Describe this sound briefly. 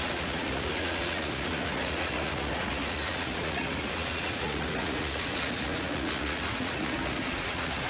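Loaded coal hopper cars of a freight train rolling past close by: steady loud noise of steel wheels on the rails with clickety-clack over the rail joints, and a few faint brief squeaks.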